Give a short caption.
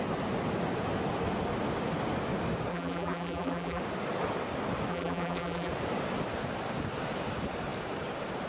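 Ocean surf surging and crashing through a rocky chasm, a steady churning wash of water.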